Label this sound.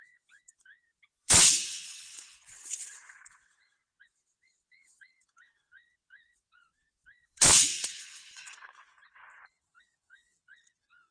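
rifle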